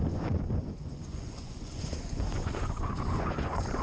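Wind rumbling hard on the microphone of a Hobie 20 catamaran under sail, with water rushing along the hulls and some short knocks.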